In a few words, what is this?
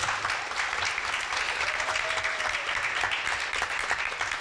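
applause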